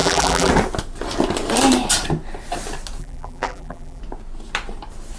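Plastic food packaging crinkling and rustling as groceries are handled and lifted out of a shopping bag, busiest in the first second, then a few light clicks and rustles.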